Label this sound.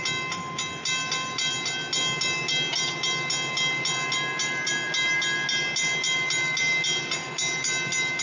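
crossing bell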